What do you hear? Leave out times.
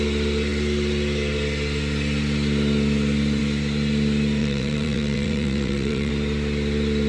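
Excavator's diesel engine running steadily at an even speed, heard close up from on the machine.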